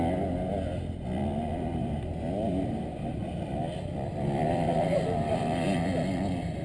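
Off-road motorcycle engine running, its revs rising and falling.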